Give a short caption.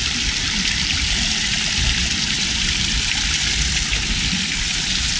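Steady rushing hiss of water from a small waterfall in a zoo enclosure.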